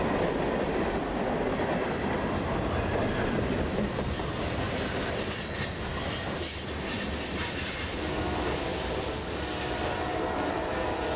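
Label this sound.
freight train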